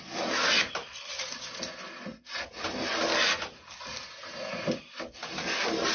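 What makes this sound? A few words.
hand plane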